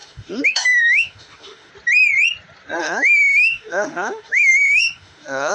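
Indian ringneck parakeet whistling: about four short rising, wavering whistles, alternating with quick chattering calls that drop in pitch.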